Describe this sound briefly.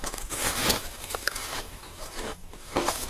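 Close-miked biting and chewing of freezer frost chunks: a dense, continuous run of crunches. Mixed in is the scrape and crumble of the gloved hand digging more frost out of the freezer.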